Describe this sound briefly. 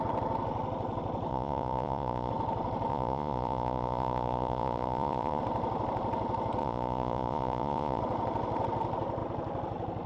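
A small boat's engine running steadily under way at trolling speed.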